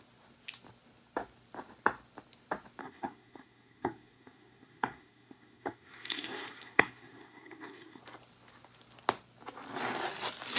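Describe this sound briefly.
A cardboard box being opened by hand: fingernails scratching and clicking at the packing tape.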